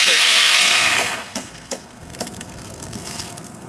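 Compressed air hissing out of a Macaw compressed-air-foam backpack as the system's pressure is bled off with the air cylinder closed. The hiss dies away about one and a half seconds in, followed by a few faint clicks.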